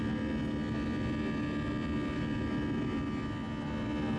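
Airbus A320 cabin noise while climbing out after takeoff: the engines' steady roar with a constant whine of fan tones.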